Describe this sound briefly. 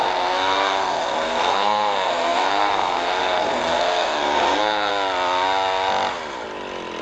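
Two-stroke chainsaw cutting into a tree trunk under load, its engine pitch rising and falling repeatedly as it works the cut.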